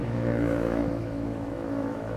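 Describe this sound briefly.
Street traffic heard from a bicycle: a motor vehicle's engine running close by, swelling a little early on.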